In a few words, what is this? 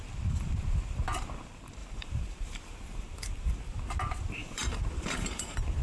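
kindling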